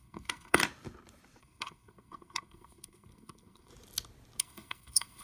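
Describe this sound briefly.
Screwdriver clicking and scraping against the plastic underside of a Logitech M570 trackball as its screws are worked out: irregular small clicks.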